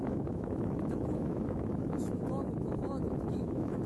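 Strong wind blowing across the microphone, a loud, steady low rumble with no let-up.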